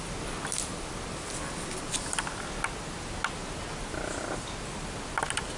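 Paper photo cards and plastic packaging being handled: soft rustling with scattered small, sharp clicks and taps, ending in a quick run of three clicks near the end.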